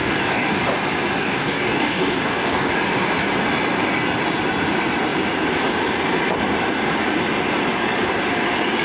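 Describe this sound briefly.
Passenger train coaches rolling past.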